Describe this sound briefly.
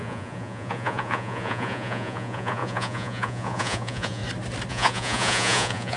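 Plastic toy pickup truck and trailer rolling over carpet, pushed by hand, with a scraping rumble, scattered clicks and rattles, and a steady low hum underneath; it grows slowly louder.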